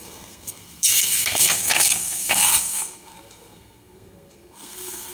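Paper rustling and crinkling as a textbook page is turned, with a few sharp crackles, starting about half a second in and lasting about two seconds.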